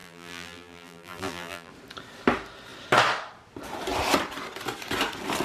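Cardboard laptop box and its packaging being handled: a sharp tap about two and a half seconds in, then a louder scrape of cardboard, followed by rustling as hands reach into the box for the plastic-bagged power cord.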